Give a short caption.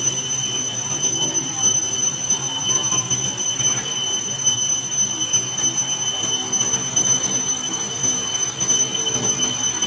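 Steady high-pitched insect drone from cicadas in the trees, holding one unbroken pitch with a fainter overtone above it.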